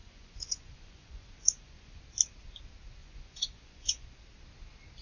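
Computer mouse buttons clicking about nine times at irregular intervals, some in quick pairs, as parts are selected in a CAD program.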